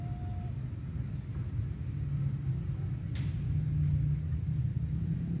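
A calico cat gives one meow near the start, about a second long and level in pitch, over a steady low rumble; a single sharp click comes about three seconds in.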